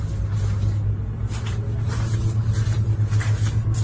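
A steady low hum, with faint rustles and light knocks of handling.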